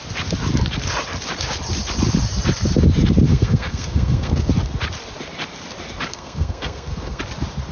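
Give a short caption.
Footsteps of a person walking across grass, a steady run of soft short steps.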